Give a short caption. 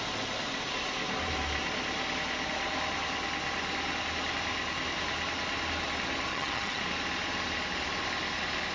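Band sawmill cutting lengthwise through a squared beam of hard small-leaf acacia wood, the blade running steadily through the cut. It makes a constant, even hiss with a faint steady whine.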